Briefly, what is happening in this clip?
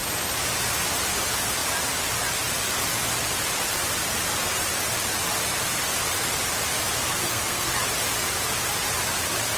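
Tall indoor waterfall pouring down in a broad sheet, a steady rushing of falling water that does not change.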